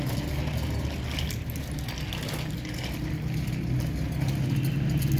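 Steady low engine rumble, with faint scattered ticks above it.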